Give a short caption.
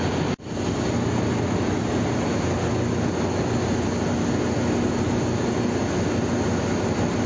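Loud, steady machinery drone of a ship's engine room, with a few steady hums underneath.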